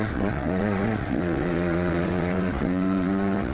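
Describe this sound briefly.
Dirt bike engine ridden along a trail, revving up and down as the rider works the throttle and gears, its pitch rising and falling again and again.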